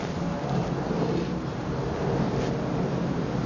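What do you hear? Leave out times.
Wind rumbling on the microphone over steady outdoor background noise.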